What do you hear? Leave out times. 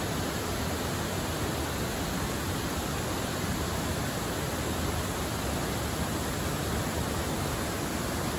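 Water sheeting down a dam's concrete spillway and pouring over the ledge at its foot: a steady, loud rush of falling water, even and unbroken throughout.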